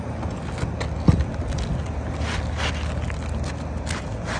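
Asphalt shingle being slid and worked into place on a roof: short scrapes and rustles of shingle against shingle and hands on the gritty surface, with one dull thump about a second in, over a steady low rumble.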